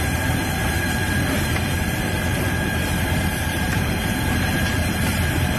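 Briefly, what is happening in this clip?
Steady loud roar at a large building fire being fought with hoses, with a low steady hum underneath.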